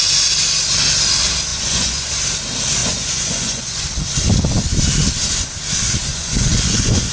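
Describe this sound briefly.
Gravity-feed air spray gun hissing steadily as it sprays primer surfacer.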